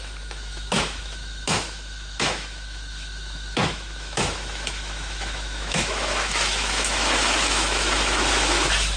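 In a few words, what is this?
chopping wood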